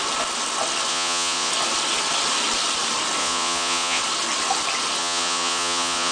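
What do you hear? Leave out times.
Shower running steadily, the spray hissing and splashing onto the tub floor and echoing in a small tiled bathroom.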